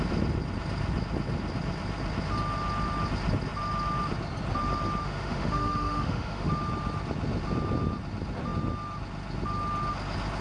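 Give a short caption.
Caterpillar 3126 six-cylinder turbo diesel engine of a GMC C7500 truck running.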